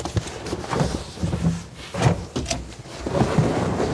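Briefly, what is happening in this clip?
Molded pickup carpet with a padded backing being dragged and shoved into a truck cab over the sound-deadening mat: irregular rustling, scraping and dull thumps.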